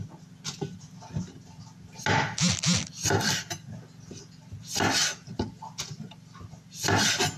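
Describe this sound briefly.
Kitchen knife slicing cherry tomatoes on a wooden cutting board.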